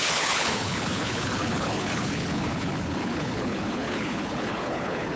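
F/A-18 fighter jet's engines at full power during a steam-catapult launch from an aircraft carrier deck. A hissing rush loses its highs after about a second, leaving a deep rumble as the jet moves away.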